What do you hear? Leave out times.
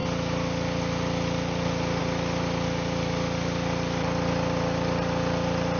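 Ryobi 3100 PSI gas pressure washer's Honda GCV170 single-cylinder engine running steadily under load, pretty loud but deeper rather than pitchy, with the steady hiss of the water jet from the wand's 25-degree tip striking foam floor tiles.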